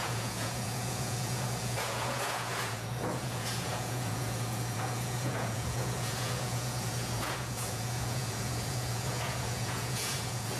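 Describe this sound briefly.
Steady low hum and hiss of commercial kitchen equipment, with occasional light knocks and clatter from work at the steel prep table.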